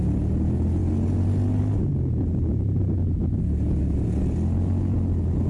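Keeway V250fi's 250cc V-twin engine running while the motorcycle is ridden, with a loud, deep exhaust note. The note drops in pitch about two seconds in, then holds fairly steady.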